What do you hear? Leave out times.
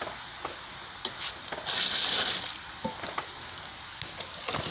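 Hot water poured from a metal kettle into steel-lined camping mugs.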